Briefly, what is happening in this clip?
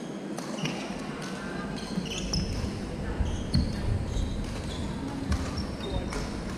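Badminton games in a large wooden-floored hall: many short, high squeaks of court shoes on the floor, a few sharp clicks of rackets hitting shuttlecocks, and distant players' voices.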